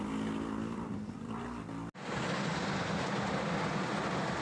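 A steady engine hum. About two seconds in, an abrupt cut leads to a louder, even rushing hiss of heavy rain on a car's windshield, heard from inside the car.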